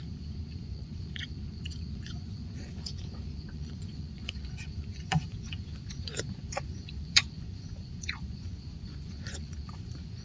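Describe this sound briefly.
A person eating noodle soup with chopsticks, close to the microphone: chewing and many short, scattered mouth and utensil clicks over a steady low background hum.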